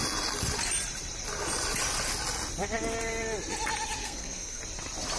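A goat bleats once about two and a half seconds in, a call of under a second, and a shorter wavering call follows about a second later. A few sharp clicks come earlier, over a steady background hiss.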